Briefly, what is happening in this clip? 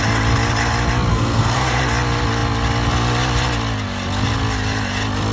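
Honda FG110 mini tiller's 25 cc four-stroke engine running at high throttle while its tines dig into soil, the engine speed dipping and wavering under the load.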